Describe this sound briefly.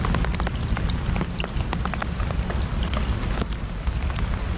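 Rain falling, with many separate drops ticking close by at an irregular pace over a low, steady rumble.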